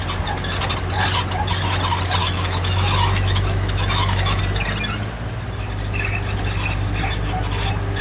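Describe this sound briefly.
D60 crawler bulldozer's diesel engine running under load with a steady low drone, with a rapid clatter of short metallic clicks and squeaks from its tracks as it pushes dirt and stone.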